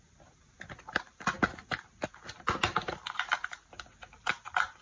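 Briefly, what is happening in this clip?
Thin plastic toy wrapper crinkling and tearing open, mixed with light clicks of small hard plastic toy pieces being handled and snapped together, in three spells with short pauses between.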